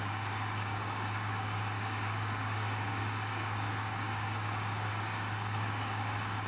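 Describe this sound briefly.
Airplane in flight heard from a wing-mounted GoPro Hero2: a steady low engine drone under a constant rush of wind over the camera housing.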